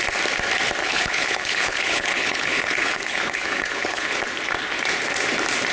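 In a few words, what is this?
audience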